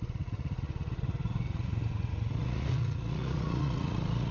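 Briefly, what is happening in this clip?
Honda CG125's single-cylinder four-stroke engine running while the bike is ridden. The revs rise and fall and the note dips briefly several times.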